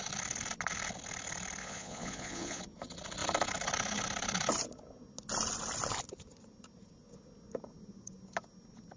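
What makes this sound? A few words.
rotary tool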